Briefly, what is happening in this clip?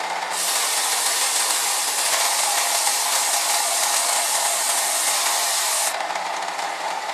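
An angle grinder with a sanding disc grinding a wooden knife handle, its motor giving a steady whine.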